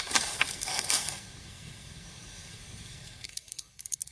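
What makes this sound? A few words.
food tearing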